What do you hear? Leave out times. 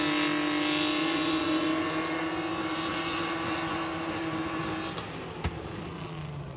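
Drift cars spinning donuts, their engines held high in the revs with tyres spinning in smoke.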